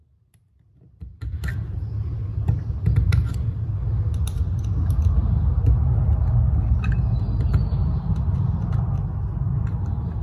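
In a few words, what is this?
screwdriver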